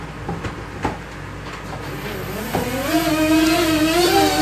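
Small electric motors and propellers of a homemade RC blimp spinning up, starting about three seconds in after a few faint handling clicks, then holding a steady high whine that rises slightly in pitch.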